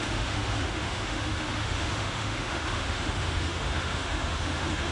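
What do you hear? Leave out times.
Steady outdoor background hiss with the low rumble of distant road traffic.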